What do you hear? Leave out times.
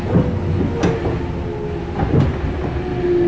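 JR 115 series electric train running, heard from inside the KuMoHa motor car: the whine of its MT54 traction motors and gearing falls steadily in pitch as the train slows, over a steady rumble of wheels on rail. Sharp wheel knocks come now and then.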